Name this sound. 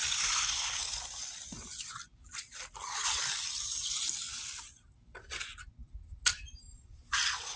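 concrete trowel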